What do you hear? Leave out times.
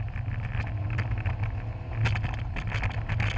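Lancia Stratos heard from inside the cabin on a rough forest road: the engine runs steadily under road and tyre noise, with frequent sharp clunks and rattles over the bumps. The knocking comes from the right rear shock absorber, whose cartridge has worked loose in its case and strikes the bottom of the case at each bump.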